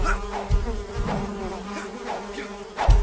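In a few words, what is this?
insect buzz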